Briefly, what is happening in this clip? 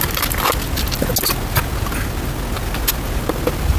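Plastic action-figure packaging being handled and opened: irregular clicks, taps and short scrapes of plastic as the figure is worked out of its tray.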